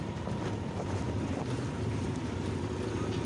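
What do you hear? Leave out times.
Yamaha Mio Aerox S 155 scooter's single-cylinder engine running while riding, its pitch and level rising and falling with the throttle, over wind and road noise.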